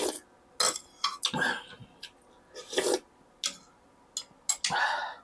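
Eating with a metal spoon and fork from a ceramic plate: a string of sharp clinks and scrapes of the utensils on the plate, between short slurps of broth and chewing.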